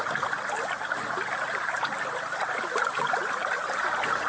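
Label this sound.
stream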